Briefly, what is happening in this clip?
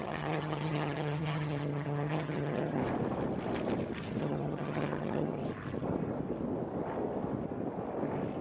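Bell P-63 Kingcobra's Allison V-1710 V12 engine and propeller droning steadily in a flyby.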